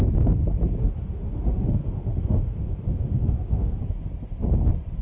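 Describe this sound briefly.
Wind buffeting the microphone.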